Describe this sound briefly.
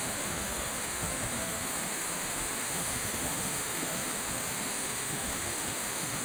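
Waterfall pouring down a rock face: a steady, unbroken rush of falling water splashing onto the rocks below.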